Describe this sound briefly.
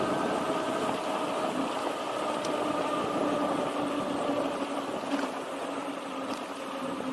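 E-bike's 2000 W rear hub motor whining under power.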